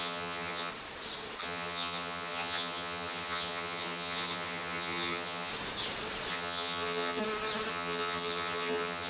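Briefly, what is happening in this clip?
Bees buzzing in flight while foraging at flowers.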